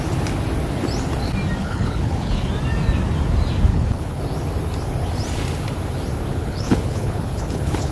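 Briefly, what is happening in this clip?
Rural garden ambience.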